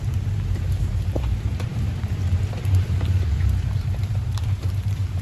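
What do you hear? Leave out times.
Light rain falling, with many scattered drop ticks over a steady low hum.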